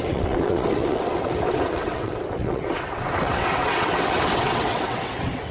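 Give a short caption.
Mediterranean surf breaking on a sandy beach and washing up the shore.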